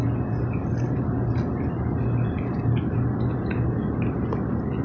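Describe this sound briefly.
Restaurant room noise: a steady low hum under scattered small clicks and taps.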